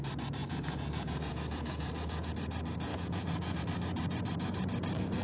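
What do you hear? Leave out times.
Steady hiss over a low, slowly shifting rumble inside a car on the move, with a few faint clicks.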